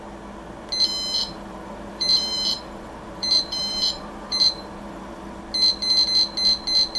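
Lowrance LMS-525C DF fish finder's built-in beeper sounding high beeps: three alarm beeps about half a second each, one short beep, then a quick run of about eight short beeps, roughly three a second. The long beeps go with on-screen alarm warnings; the short run goes with the zoom-in key being pressed over and over.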